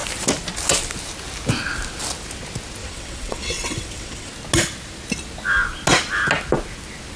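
Large knife chopping whole raw turkeys on a wooden log chopping block: about ten sharp knocks at uneven intervals, with pauses between them.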